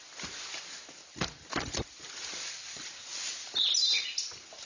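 Footsteps on a steep forest trail, a few scuffing steps about one and a half seconds in, with a short high chirp near the end.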